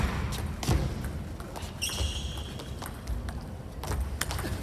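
Table tennis rally: the celluloid-type ping-pong ball being struck by the rackets and bouncing on the table, a run of sharp clicks about two a second. A brief high squeak about two seconds in.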